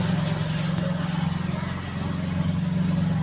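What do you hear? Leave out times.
A steady low mechanical hum throughout.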